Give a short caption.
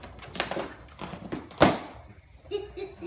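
Latex party balloons being batted and bumped about by a small dog, with a string of sharp knocks and rubbing noises.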